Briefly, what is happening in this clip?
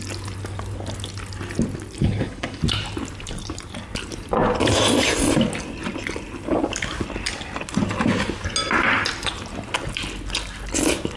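Noodles in spicy sauce being slurped in several loud, wet, drawn-in bursts.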